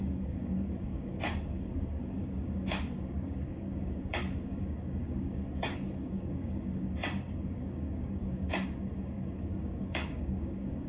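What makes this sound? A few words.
water drip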